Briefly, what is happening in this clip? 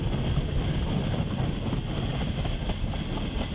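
Freight train of empty rack flatcars and boxcars rolling past, a loud, steady rumble and clatter of steel wheels on the rails, with a steady high ringing tone above it.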